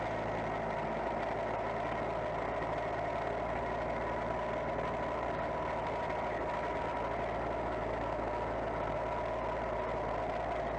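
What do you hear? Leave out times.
Riding lawn mower engine running steadily at a constant speed, with an even high hum over a low rumble.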